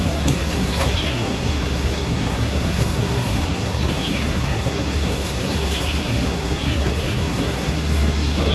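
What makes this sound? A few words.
bird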